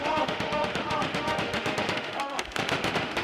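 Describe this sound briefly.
Many paintball markers firing at once in a dense, rapid crackle of shots.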